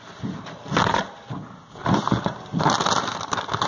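Close crunching and crinkling noises, one burst about a second in, then denser and louder crackling from about two seconds on.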